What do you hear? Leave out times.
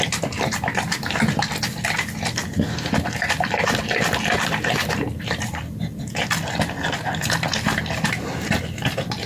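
A dog eating soft home-cooked food from a plastic tub: a steady run of quick, wet chewing and lapping clicks.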